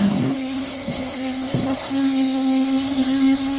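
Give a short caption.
Concrete needle (poker) vibrator running with a steady hum while being worked in fresh slab concrete.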